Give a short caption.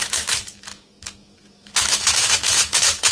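Plastic 3x3 speed cube being turned fast, its layers clattering in rapid runs of clicks, in four bursts with short pauses between them.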